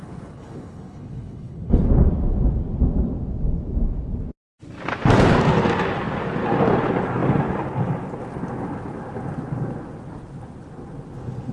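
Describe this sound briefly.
Thunder in a thunderstorm.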